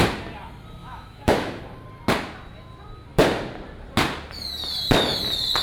新吉里新翰宮, Huwei Township - In the temple
Firecrackers and fireworks, Many people gathered In the temple, Matsu Pilgrimage Procession
Yunlin County, Huwei Township